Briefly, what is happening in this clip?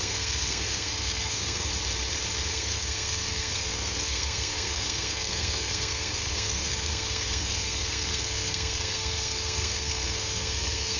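Sliced bitter gourd with tomato and onion frying in an uncovered pan, giving a steady, even sizzle as the gourd's water cooks off.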